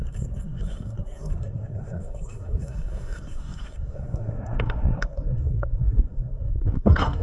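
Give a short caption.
Underwater water noise around a spearfisher's camera: a steady low rumble and gurgling as he swims.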